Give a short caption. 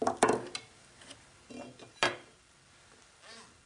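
Mallet with plastic faces knocking on a plastic drilling template set on a chipboard panel.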